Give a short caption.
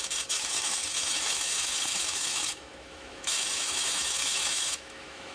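Protech 250 MIG welder arc crackling and spattering in gasless (flux-core) mode, in several runs broken by about five short pauses where the trigger is let off. The welding current is set a bit high, as the welder judges it afterwards.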